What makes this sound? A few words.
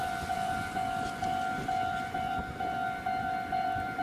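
crossing bell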